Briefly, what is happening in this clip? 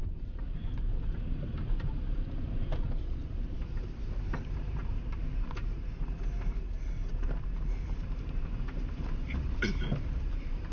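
Off-road 4x4 truck driving slowly over a rough trail: a steady low engine and drivetrain rumble, with scattered sharp knocks and clunks.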